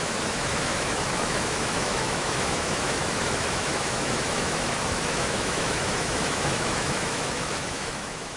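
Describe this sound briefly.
Todtnau waterfall's cascade rushing, a steady hiss of falling water.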